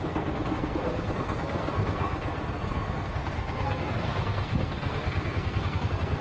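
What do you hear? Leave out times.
Busy street traffic.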